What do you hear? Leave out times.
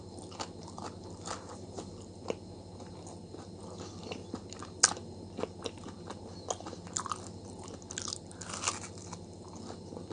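Close-miked eating: a person biting into and chewing crusty baked pastry, with irregular crisp crunches over soft, wet chewing. A few sharp bites stand out louder than the rest.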